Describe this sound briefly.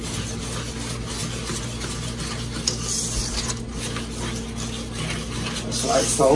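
Silicone spatula stirring and scraping a thick cream cheese, condensed milk and whipped-topping mixture around a metal mixing bowl as it is mixed until smooth.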